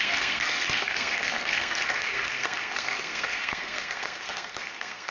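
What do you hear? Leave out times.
Audience applauding.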